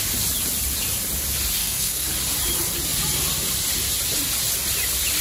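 Steady outdoor farmyard ambience: a low rumble and a high hiss, with a few faint short sounds from the chickens scratching about the pig pen.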